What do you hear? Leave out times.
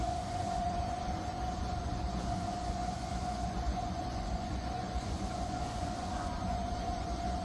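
Industrial machinery running steadily: one unbroken mid-pitched whine that holds its pitch over a constant rushing noise.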